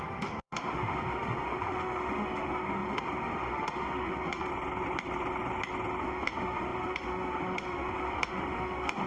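Concrete mixer truck running near by, a steady dense engine and drum noise with a constant hum tone, and faint regular ticks about every two-thirds of a second.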